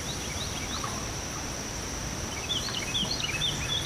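Insects droning steadily at a high pitch, with a bird giving strings of short chirping notes, a few faint ones near the start and a longer run about three seconds in.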